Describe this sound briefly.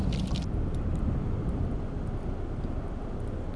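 Smouldering wreckage of burned houses giving off a scatter of small crackles and pops over a steady low rumble.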